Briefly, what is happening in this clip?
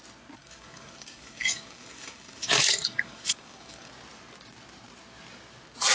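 A few brief crinkles and rustles of a foil trading-card pack wrapper and cards being handled.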